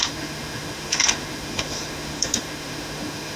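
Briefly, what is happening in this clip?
Computer mouse button clicking.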